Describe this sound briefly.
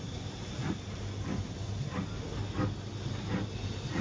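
LNER B12 4-6-0 steam locomotive working under steam, heard from its footplate: regular chimney exhaust beats over a steady hiss of steam.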